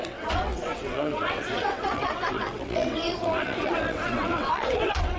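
Several people talking at once close to the microphone, overlapping voices with no one clearly heard. A couple of low bumps, about half a second in and near the end.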